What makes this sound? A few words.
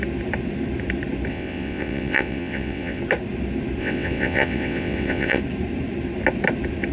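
clicks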